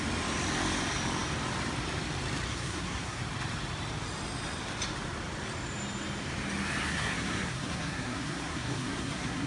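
Road traffic: a city bus, cars and motorbikes driving past with their engines running, a steady rumble.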